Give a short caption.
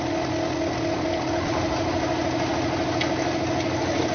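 A vehicle engine idling steadily, a constant hum, with a few light metallic clicks from a wrench working an oil pan drain plug.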